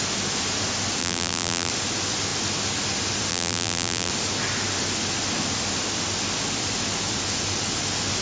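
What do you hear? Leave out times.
Steady, even electrical hiss of corona discharge from a rubber-insulated bypass jumper energised at 20 kV during a one-minute insulation withstand test.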